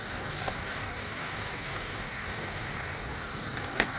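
Wild mushrooms sizzling steadily in a frying pan, with one short knock about four seconds in.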